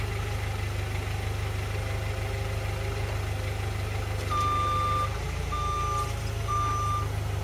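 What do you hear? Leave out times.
A forklift's engine running with a low steady rumble.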